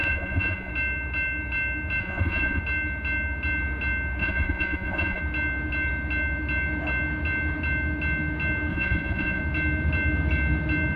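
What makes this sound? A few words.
crossing bell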